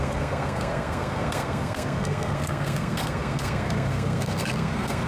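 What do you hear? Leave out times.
Knife cutting and scraping through a jackfruit's rind and flesh: a run of short, sharp clicks and ticks at an irregular pace, over a steady low hum.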